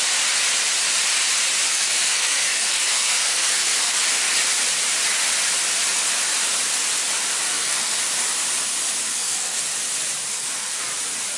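Steady hiss of escaping steam from a steam locomotive as it rolls slowly past, easing off gradually.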